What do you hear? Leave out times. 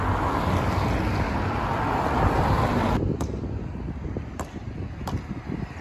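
Cars driving past on a wet road, the traffic noise swelling and fading with each pass.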